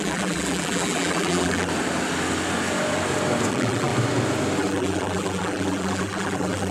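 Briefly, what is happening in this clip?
Wooden boat's engine running steadily alongside the jetty, a loud low drone that holds an even pitch throughout.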